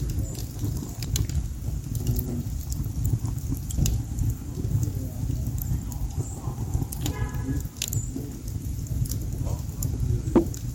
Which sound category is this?
Sound effects > Natural elements and explosions